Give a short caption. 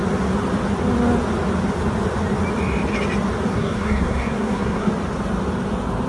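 A large honeybee swarm humming steadily as it is run into a hive, the bees walking in across a sheet without fighting.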